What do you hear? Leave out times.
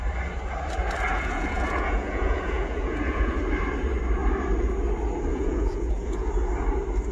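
Twin-engine business jet at takeoff thrust during its takeoff roll: a steady jet engine noise with a deep rumble, slowly growing louder.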